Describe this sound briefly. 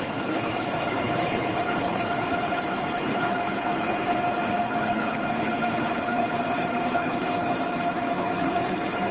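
Deutsche Bahn ICE electric high-speed train pulling out and gathering speed alongside the platform. Its electric drive gives off a steady whine, and a lower tone slowly rises in pitch over the rumble of the wheels on the rails.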